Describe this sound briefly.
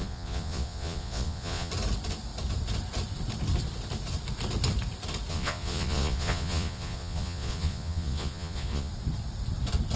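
Bicycle rolling along a concrete sidewalk, heard from a bike-mounted camera: a steady low rumble of wind and tyres, scattered light clicks and rattles from the bike and trailer over the pavement, and a steady high hiss.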